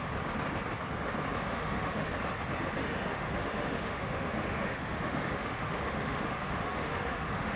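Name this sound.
train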